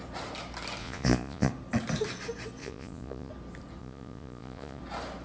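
A cat eating dry food from a bowl: a quick run of loud clicks and knocks about one to two seconds in, then quieter eating noises.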